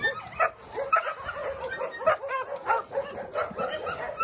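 Several dogs in shelter pens barking and yelping excitedly in quick, overlapping calls as they are offered a toy.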